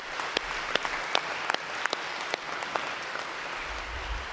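Wedding guests and priest applauding, with single sharp claps standing out from the clapping. A low rumble comes in near the end, with a thump just before it ends.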